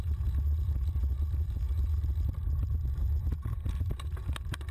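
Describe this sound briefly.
Steady low rumble of wind buffeting a mountain bike's mounted camera and tyres running over a dirt singletrack at speed, with scattered clicks and knocks as the bike rattles over stones and roots.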